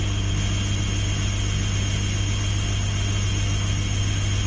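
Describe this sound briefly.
Toy scale-model Miele washing machine spinning its drum: its small electric motor gives a loud, steady hum.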